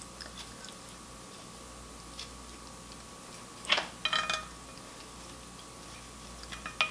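A wooden spoon knocking against a ceramic plate while scooping omelette rice. There is a clink about three and a half seconds in, a quick cluster of ringing clinks just after it, and one more clink near the end, over a faint steady hum.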